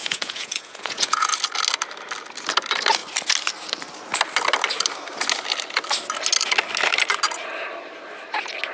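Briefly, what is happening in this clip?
Metal hardware clinking and jingling: bolts, washers and hand tools handled while a jacking rail is fitted under a car, as a run of irregular sharp clinks.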